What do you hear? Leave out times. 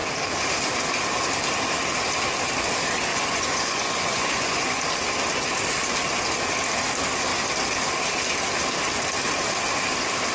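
Steady rain falling on a corrugated metal roof.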